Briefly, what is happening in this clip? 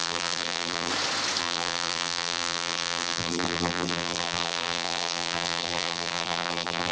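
Heavy rain falling steadily onto a flooded street, hissing on the standing water.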